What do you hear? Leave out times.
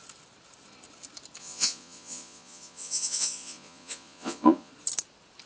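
Masking tape being peeled off a painted paper page: soft, scattered crackles and ticks.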